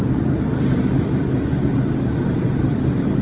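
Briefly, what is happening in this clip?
Steady low hum of a grocery store's background, with refrigerated display cases and ventilation running.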